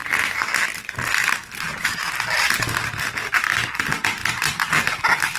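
Inflated latex twisting balloon being worked by hand, one segment pushed in between two others, the taut rubber rubbing against itself and the fingers in a continuous run of small rubs and clicks.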